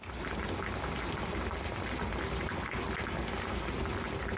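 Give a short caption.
Pot of Korean clear rockfish soup (ureok malgeun-tang) boiling: a steady faint hiss with many small, irregular bubbling pops.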